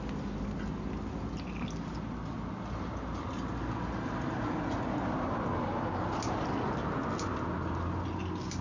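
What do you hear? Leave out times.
Scattered light metal clicks and taps from tongs and a metal seasoning shaker handling crispy fried squid.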